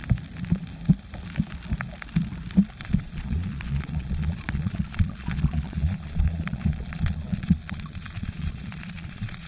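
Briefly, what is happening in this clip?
Underwater sound heard through a camera held below the surface: a low, muffled rumble of moving water with a constant run of pops and crackles.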